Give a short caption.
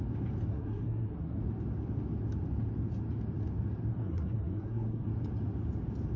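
Steady cabin noise inside an Airbus A350-900 descending to land: an even low roar of airflow and its Rolls-Royce Trent XWB engines.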